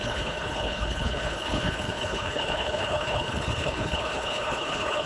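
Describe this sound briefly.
Truck-mounted disinfectant mist cannon spraying: a steady rush of air with constant whining tones from its blower, over engine and road noise.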